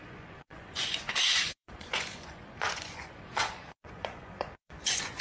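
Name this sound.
stump grinding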